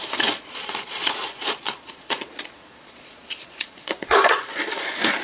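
Scissors cutting through the packing tape along the seam of a cardboard shipping box: a run of short snips and scrapes with a brief pause about halfway. One loud, sharp knock comes about four seconds in.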